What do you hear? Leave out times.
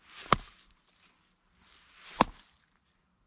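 Rock striking a rainbow trout's head to dispatch it: four sharp blows.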